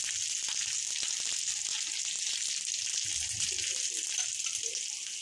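Ghee sizzling and crackling under a stuffed potato paratha on a hot tawa: a steady high hiss dotted with many small pops, easing off near the end.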